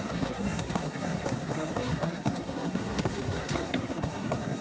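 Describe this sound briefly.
Miniature 7¼-inch-gauge steam locomotive running along the track, heard from the footplate as a steady, loud mix of engine and wheel-on-rail noise.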